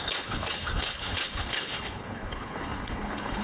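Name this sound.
hammer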